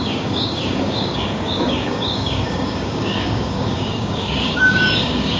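Forest ambience: a high chirping call repeats about twice a second, then continues more loosely, over a steady background hiss. A brief thin whistle comes about five seconds in.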